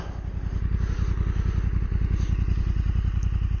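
Honda NT1100's parallel-twin engine, the Africa Twin unit, idling steadily at standstill with an even pulsing exhaust beat.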